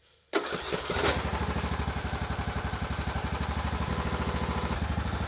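John Deere S100 riding mower's single-cylinder Briggs & Stratton engine, cranked and catching about half a second in, then running steadily with a fast, even pulse. It starts on a newly fitted replacement battery.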